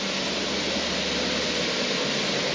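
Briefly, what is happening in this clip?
Marble floor grinding machine running steadily as it grinds the floor.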